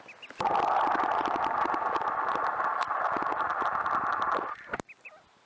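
Mallard ducks and ducklings right at the microphone: a loud, dense rapid clicking and rasping for about four seconds that starts and cuts off abruptly, followed by a couple of short duckling peeps.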